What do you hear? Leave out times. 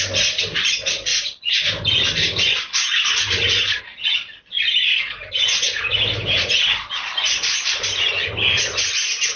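A flock of budgerigars chattering and squawking without a break, with wing flaps as birds fly between perches.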